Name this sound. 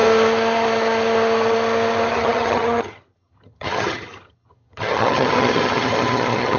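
immersion blender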